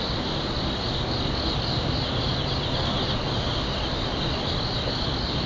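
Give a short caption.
Night insects such as crickets trilling steadily in a high, even band.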